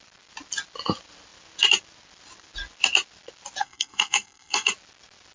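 Computer mouse clicking: several short, sharp clicks spread over a few seconds, some in quick pairs like double-clicks.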